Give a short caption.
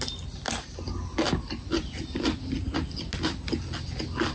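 Close-up eating sounds: chewing sticky rice and chili paste, and biting into a crisp raw green vegetable.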